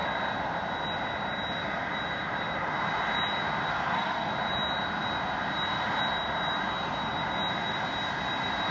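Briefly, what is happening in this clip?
Jet airliner engines running steadily, a continuous loud rumble with a thin high whine held on one pitch.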